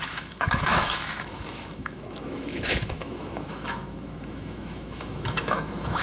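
Kitchen knife cutting a yellow onion on a cutting board: one sharp knock about half a second in, then softer crunches and taps.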